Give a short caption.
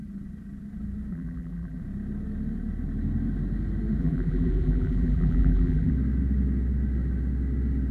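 Ursus C-355 tractor's four-cylinder diesel engine, heard from inside the cab, pulling a two-furrow plough through hard ground.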